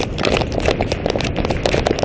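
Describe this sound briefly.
Running footsteps crunching fast through thick dry leaf litter, a continuous crackling.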